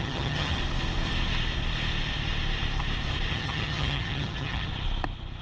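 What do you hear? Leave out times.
Dirt bike engine running at road speed under heavy wind rush on the microphone.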